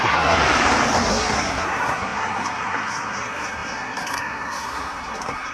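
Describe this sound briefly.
A road vehicle passing.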